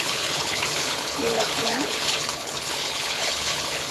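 Cilok sizzling in hot oil in a wok as a spatula stirs them, the frying steady, with a few brief scrapes of the spatula on the pan around the middle.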